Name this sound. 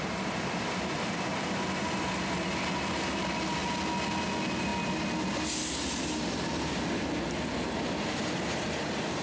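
freight train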